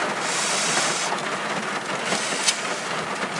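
Steady background hiss, with one short, airy breath-like rush about half a second in as a man eats hot cup noodles with chopsticks. A faint click follows later.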